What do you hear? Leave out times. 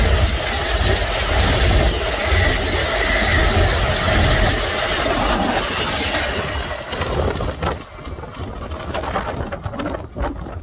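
Twelve-car Kawasaki M9 electric multiple-unit train passing through the station at speed.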